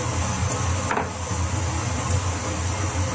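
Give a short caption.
Steady hum and hiss of cooking at a lit gas stove.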